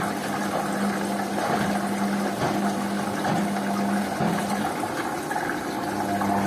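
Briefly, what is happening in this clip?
Two front-loading washing machines, a Hotpoint Ariston and a Rainford, running their wash cycles: a steady motor hum over water sloshing, with frequent small knocks from the laundry tumbling in the drums.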